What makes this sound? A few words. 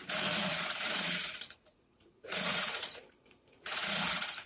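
sewing machine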